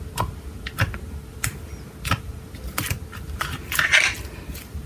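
Orange slime worked by hand out of a plastic tub: faint, scattered sticky clicks and pops, with a longer, louder crackle about four seconds in.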